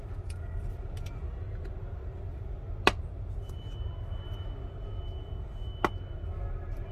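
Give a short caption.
Hands pressing a replacement screen into an iPhone 13 Pro's frame: faint handling taps and three sharp clicks.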